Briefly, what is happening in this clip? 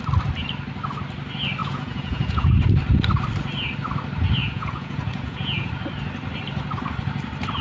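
Chickens pecking feed from a clay bowl.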